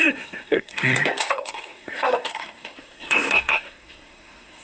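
Tableware clinking at a meal: three quick, ringing clinks of utensils against dishes in close succession a little past the middle.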